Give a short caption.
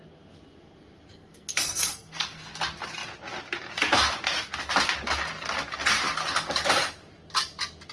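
Metal reciprocating saw blades clinking and rattling against each other in their case as they are handled.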